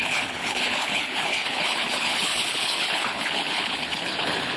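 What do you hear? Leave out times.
Caterpillar excavator demolishing a brick building: its diesel engine runs steadily while wood, brick and debris crack and crash as the attachment tears into the structure.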